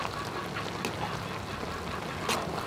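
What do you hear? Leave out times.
Metal ladle clinking and scraping against a metal wok while egg and oyster mushrooms are stirred.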